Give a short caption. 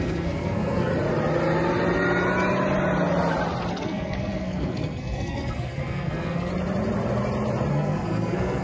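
Engine of a tracked armoured vehicle running under way, heard from on board, with the engine note rising and falling slightly as it drives.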